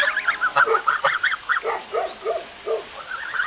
Zákoutí, Blatno, Czechia - Bílina soundscape
the Bilina creek next to the farmhouse with geese, chicks, cars and cows and a dog and electromagnetic pollution.
Ústecký kraj, Severozápad, Česko, 4 August 2019, 12:26